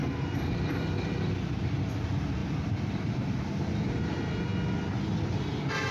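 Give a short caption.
Steady low rumble of road traffic.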